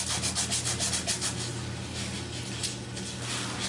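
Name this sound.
emery cloth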